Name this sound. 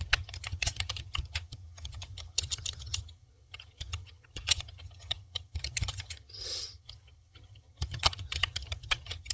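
keyboard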